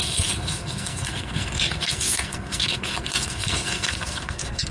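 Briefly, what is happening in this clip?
A sheet of origami paper being folded by hand: irregular rustling and crinkling with sharp, crisp crackles as creases are pressed flat, while a corner is opened out and squashed down into a square.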